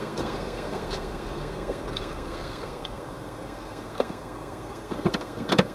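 Inside a car's cabin, as picked up by the dashcam's microphone: a steady low rumble of the car rolling slowly, with a few sharp knocks and clicks about five seconds in, the loudest sound.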